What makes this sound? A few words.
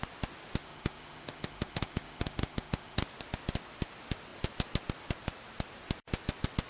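bat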